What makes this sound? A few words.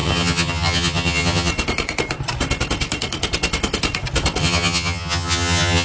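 forging hammer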